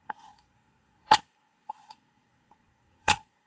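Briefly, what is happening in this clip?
Chopping with a blade.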